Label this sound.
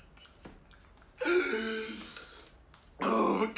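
human voice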